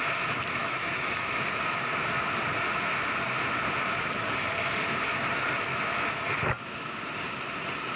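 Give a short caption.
Kymco Agility City 125 scooter's single-cylinder engine running under way while the scooter picks up speed, mixed with steady wind rush over the mounted action camera.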